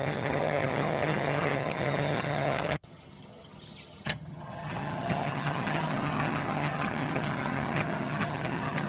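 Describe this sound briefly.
A 1/16 scale model Model T Ford railcar running along garden railway track: a steady rolling rumble from its wheels on the rails, with a faint wavering whine from its drive and a few sharp clicks.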